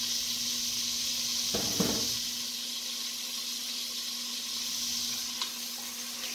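Frozen carrot pieces sizzling in hot oil in an enameled cast-iron Dutch oven: a steady hiss, the oil spattering because the carrots are wet with ice. A short low thud about one and a half seconds in, and a few faint crackles near the end.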